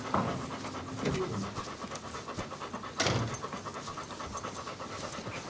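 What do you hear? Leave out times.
Large dog panting rapidly and steadily while being held for examination, with a few soft knocks of handling.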